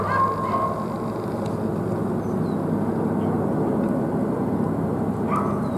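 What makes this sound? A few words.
dog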